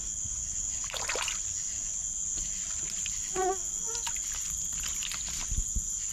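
Night chorus of crickets and other insects, a steady high-pitched trill, with a few small splashes and knocks in shallow swamp water and a brief vocal sound about halfway.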